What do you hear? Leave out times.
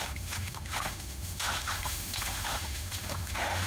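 Crackling, scraping rustle of hands rubbing charred, singed feathers off a dressed bird in a wicker basket, many small sharp crackles.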